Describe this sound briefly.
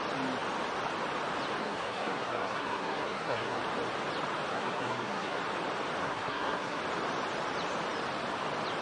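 Steady rushing of flowing water, like a stream, holding an even level throughout, with a few faint short high chirps over it.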